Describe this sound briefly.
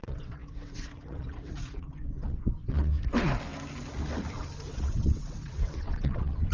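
Water sloshing and gurgling against a small boat's hull, over a steady low rumble and faint hum.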